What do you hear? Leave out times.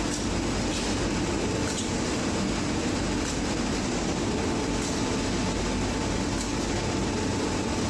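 Automatic spray-painting machine running with a steady mechanical hum.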